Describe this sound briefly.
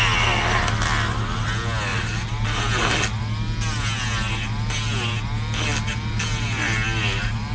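Electric nail drill (e-file) with a sanding band bit filing gel off a long press-on nail. The motor runs with a steady hum, and its whine dips and rises in pitch as the bit is pressed to the nail and eased off.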